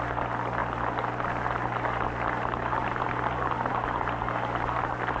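A large crowd applauding, a dense steady crackle of clapping, heard on an old, hissy recording with a steady low hum under it.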